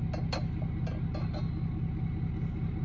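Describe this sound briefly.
A vehicle engine idling close by, a steady low, evenly pulsing drone.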